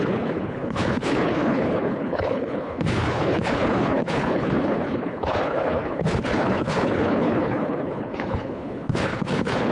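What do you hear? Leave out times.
Aerial fireworks display.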